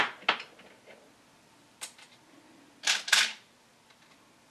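Sharp metallic clicks and clacks of brass and steel as a cartridge is worked through a MEC Marksman single-stage reloading press while seating bullets. There are two near the start, a lighter one about two seconds in, and a longer double clack a little after three seconds.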